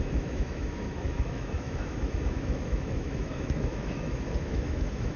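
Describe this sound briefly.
Model train rolling along the rails, heard from a camera riding on the train: a steady low rumble of wheels on track with faint light ticks, over the background noise of a large exhibition hall.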